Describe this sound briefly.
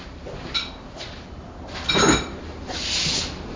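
Metal transmission servo pistons and pins clinking as they are handled and set down on a bench: a few light metallic clinks with brief ringing.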